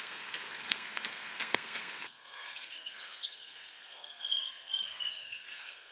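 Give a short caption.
Steady outdoor hiss dotted with scattered sharp taps and ticks.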